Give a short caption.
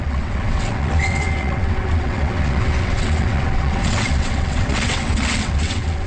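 Street traffic around an idling Scania K320UA articulated diesel bus, with a steady engine hum.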